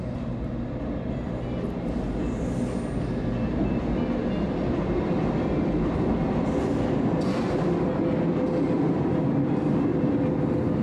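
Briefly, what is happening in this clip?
Lisbon Metro train approaching through the tunnel and running into the station alongside the platform, its rumble and wheel noise growing steadily louder.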